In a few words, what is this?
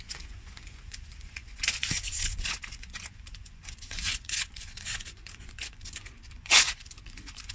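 foil wrapper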